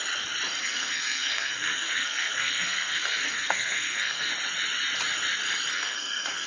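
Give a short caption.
Night chorus of frogs calling continuously, dense and steady, over a constant high-pitched tone.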